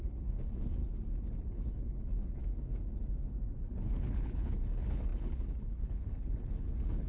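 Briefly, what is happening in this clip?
Vehicle driving on a gravel road: a steady low rumble of tyres and running gear with wind buffeting the microphone.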